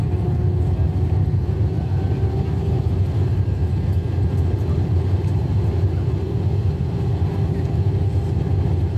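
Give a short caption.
Steady cabin noise inside an Airbus A319 airliner in flight: a loud, even roar of engine and airflow, with a faint steady engine hum running through it.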